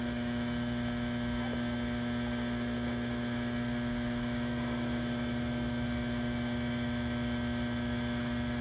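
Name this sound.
electrical hum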